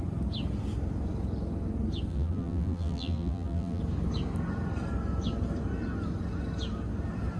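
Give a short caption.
Outdoor ambience under a steady low rumble.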